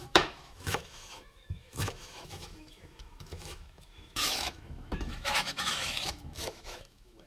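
Chef's knife chopping on a plastic cutting board, dicing tomato and then chopping cilantro. Irregular sharp knocks of the blade on the board, with a few longer scraping rubs in between.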